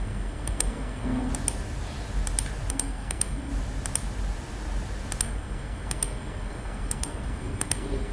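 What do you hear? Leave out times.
Computer mouse button clicking.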